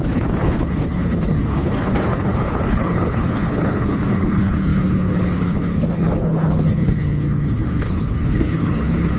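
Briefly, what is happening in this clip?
2023 Kawasaki Vulcan 900 Custom's V-twin engine running on the road.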